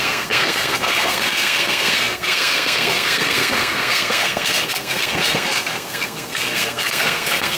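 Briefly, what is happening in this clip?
Hands scratching and rubbing over the surface of an inflated beach ball close to the microphone: a continuous scratchy rustle dotted with many small quick clicks.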